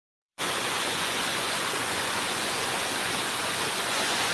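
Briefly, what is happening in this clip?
Shallow creek water running fast over a rock slab.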